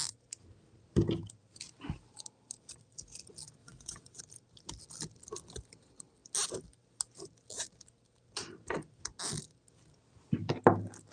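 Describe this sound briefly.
Poly burlap mesh crinkling and rustling as petals are handled and pressed into a wreath form, with scattered sharp clicks and short scrapes.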